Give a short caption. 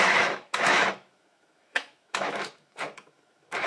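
Battery-driven plastic model engine (Visible 2.3 litre turbo kit) whirring and clattering as its motor turns the pistons, belt and fan: about six short starts and stops.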